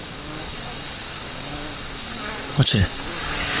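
A flying insect buzzing faintly, its pitch wavering, followed by a short spoken word about three seconds in.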